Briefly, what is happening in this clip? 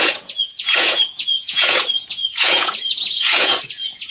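Hand milking a cow.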